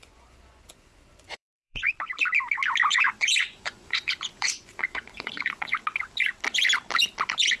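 Budgerigar chattering and warbling close up: a rapid, unbroken stream of chirps and squawky notes that starts about one and a half seconds in, after a few faint clicks.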